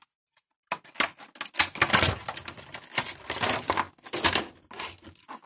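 Clear plastic packaging crinkling and rustling in irregular crackles as a power adapter is unpacked from it, starting about a second in.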